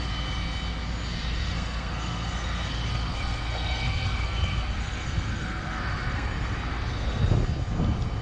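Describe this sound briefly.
Jet aircraft noise: a steady turbine whine with several fixed tones over an uneven low rumble.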